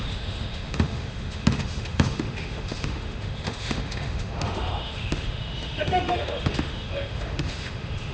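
Basketball bouncing on a hard outdoor court: scattered sharp bounces, the loudest about one and a half seconds in, with players' voices calling out briefly after the middle.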